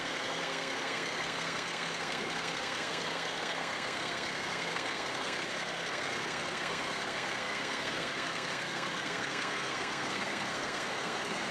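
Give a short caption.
Kioti CS2220 sub-compact tractor's three-cylinder diesel engine running steadily, freshly cold-started at −22 °C.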